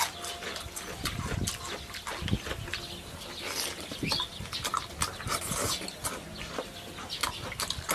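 Close-up eating sounds: wet chewing, lip-smacking and sucking as stewed oxtail meat is gnawed off the bone, a dense run of short wet clicks and smacks.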